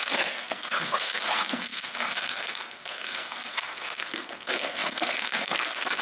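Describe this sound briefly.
Plastic mailer bag and plastic wrapping crinkling and tearing as it is pulled and cut open, with scattered sharp clicks.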